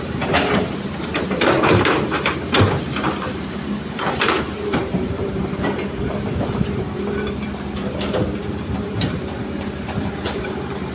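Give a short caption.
Heavy diesel engines of a crawler excavator and a dump truck running steadily.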